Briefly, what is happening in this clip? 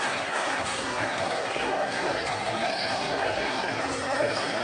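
Basketball game in a large gym: the ball bouncing on the hardwood floor and sneakers squeaking briefly several times, under echoing chatter and shouts from players and spectators.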